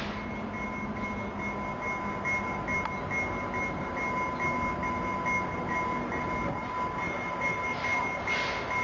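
Commuter train led by an EMD F59PH diesel locomotive running steadily into a station, with a bell ringing rapidly, about twice a second.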